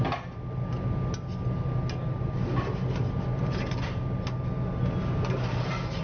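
Shrimp in butter sauce bubbling in a steel sauté pan over a gas burner, with scattered sharp clicks of metal tongs against the pan, over a steady low hum.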